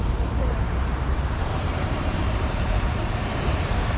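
Steady road and traffic noise from a car driving through city traffic: a low rumble under an even hiss.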